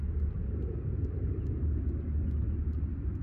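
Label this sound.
jump rope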